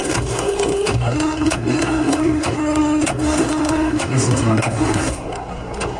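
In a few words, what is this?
latch actuator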